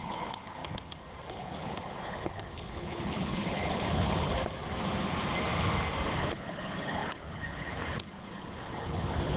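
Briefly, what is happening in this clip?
Airsoft gunfire in a concrete indoor arena.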